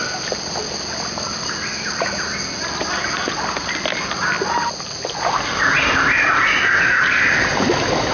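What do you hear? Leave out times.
Birds chirping in scattered short calls over quiet creek water.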